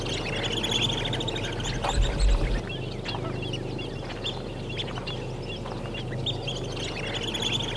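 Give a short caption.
A flock of wetland birds calling, many short overlapping chirps and calls, over a steady fast high-pitched trill. The mix of calls changes abruptly several times.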